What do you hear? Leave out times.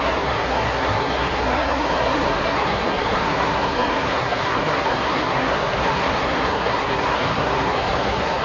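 Steady rushing ambient noise on a Boeing 737 flight deck.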